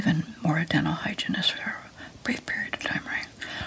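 A woman speaking softly in a near whisper, in short phrases with a brief pause in the middle.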